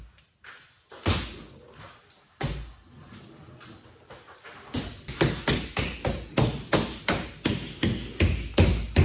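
Thumps on a Filon fiberglass sheet laid over a plywood camper roof as it is pressed down into contact cement with hands and a hand roller. A few separate thumps come first, then from about halfway a steady run of about three thumps a second.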